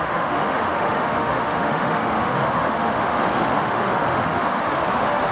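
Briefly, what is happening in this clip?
A Class 319 electric multiple unit passes close through a station, giving a loud, steady rush of wheel and rail noise.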